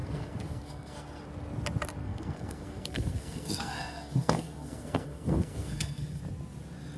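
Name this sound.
person climbing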